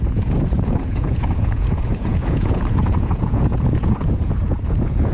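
Wind buffeting the microphone on a fast mountain-bike descent, over the steady rumble of knobby tyres on a dry dirt trail, with the bike rattling and clattering over small bumps.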